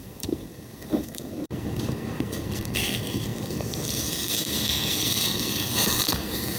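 Transfer paper rustling and crinkling as it is handled and peeled back off vinyl lettering on a glass mug. It starts faint with a few soft clicks, builds from about two and a half seconds in, and has a couple of sharp clicks near the end.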